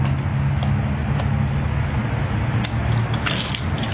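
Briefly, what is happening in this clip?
A steady low rumble and hum with scattered light clicks and taps throughout.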